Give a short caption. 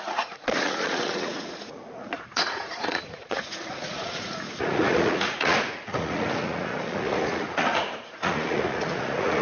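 Skateboard wheels rolling back and forth on a mini ramp, swelling and fading with each run across the transitions.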